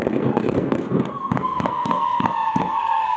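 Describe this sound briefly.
30 mm, 30-shot firework cake (Celtic Fireworks Spunky Monkey) firing whistling shots one after another.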